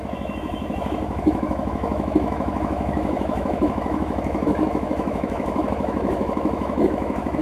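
A steady low rumble, engine-like and even throughout, with a few faint clicks scattered through it.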